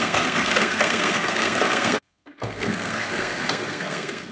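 Panasonic juicer-blender motor running at speed, blending milk, bananas and ice cubes. The sound breaks off abruptly for a moment about two seconds in, comes back, and dies away near the end as the motor stops.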